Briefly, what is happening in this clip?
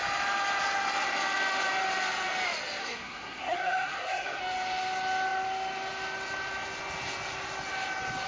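Joysway X-Blaze RC speedboat's brushless electric motor whining at speed over the hiss of its spray.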